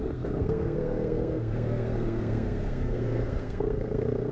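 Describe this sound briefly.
Bored-up motorcycle engine, its BRT Juken 5 ECU mapped for a 'timing kuda' lumpy rumble, ridden at low speed. The revs climb and fall back several times, with steadier stretches between.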